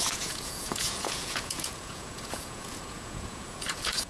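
Light clicks and knocks from a Hama Star 62 tripod being handled, its metal legs and plastic fittings tapping together over soft rustling, with a quick run of clicks near the end.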